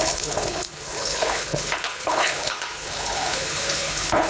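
Diced onion sizzling as it drops into hot olive oil in a non-stick frying pan, with a wooden spatula scraping it off a wooden board. A few sharp knocks, the loudest near the end.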